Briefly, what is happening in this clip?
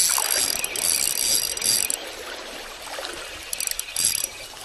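Spinning reel being cranked by hand, its gears whirring as line is wound in, in spells with short pauses.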